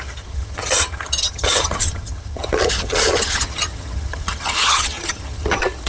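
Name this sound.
cutlery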